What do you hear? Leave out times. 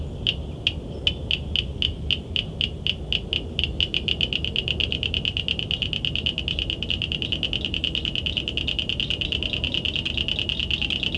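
Cricket frogs calling.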